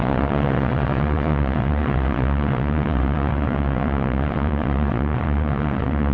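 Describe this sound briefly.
R156 diesel work locomotives running under load, a loud, steady low engine drone echoing through the subway station and tunnel. The higher sounds fade as the train moves off down the tunnel, while the low drone holds.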